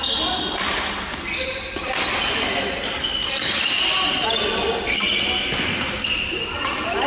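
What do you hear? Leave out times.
Badminton rally on a wooden indoor court: irregular sharp racket hits on the shuttlecock and short high squeaks of shoes on the floor, over voices chattering in a reverberant hall.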